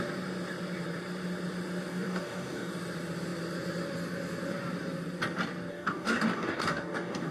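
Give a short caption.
Diesel engines of hydraulic excavators at work, among them a Komatsu PC200, giving a steady drone.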